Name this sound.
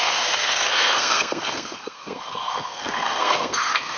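hiss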